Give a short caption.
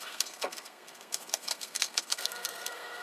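Handling noise of a bicycle rim and a tubular tyre.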